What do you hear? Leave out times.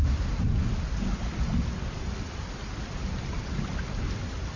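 Heavy rain pouring steadily.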